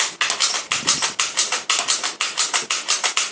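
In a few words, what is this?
gel blaster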